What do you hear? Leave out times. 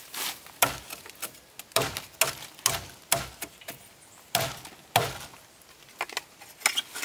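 A machete chopping into the base of a living green bamboo culm.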